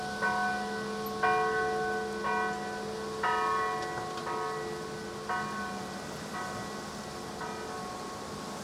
Kapela, Nova Gorica, Slovenija - Zvonenje
Church bell ringing.
Nova Gorica, Slovenia, June 2017